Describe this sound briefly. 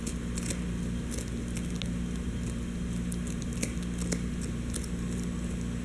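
A merle Chihuahua chewing a knotted rawhide bone: scattered short clicks and crunches of teeth on the rawhide.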